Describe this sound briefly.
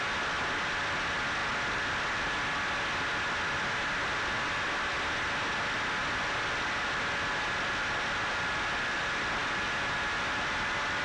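Electric motor and propeller of a Caipirinha 2 fixed-wing FPV drone in cruising flight, picked up by its onboard camera: a steady whine over a constant rush of wind.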